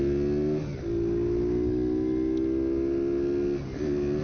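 IceBear Champion CT70 clone's single-cylinder four-stroke engine, big-bored to 141cc, pulling hard under load. The revs climb steadily, drop briefly about half a second in and again about three and a half seconds in as it shifts up, then climb again.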